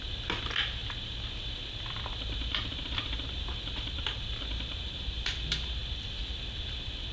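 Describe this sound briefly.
Plastic blister pack and card being opened by hand: scattered crackles and sharp clicks.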